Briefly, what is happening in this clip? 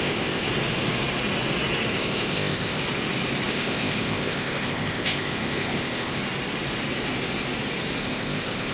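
Model freight train running steadily past on a layout: the model diesel locomotives and the freight cars' wheels rolling on the track, without a break.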